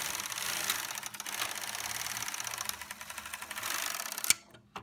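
Singer/Silver Reed SK360 knitting machine carriage, joined by the connecting arm to the SR50 ribber carriage, pushed along the needle bed without yarn: a fast, continuous clatter of the carriage cams running over the needle butts. About four and a half seconds in it stops with a sharp clack, followed by a couple of lighter knocks. Oiling the rail has not cured the ribber carriage disconnecting.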